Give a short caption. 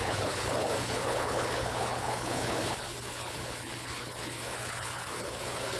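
Pressure washer running with a steady motor hum while its spray hisses against the rocks and liner of a drained koi pond.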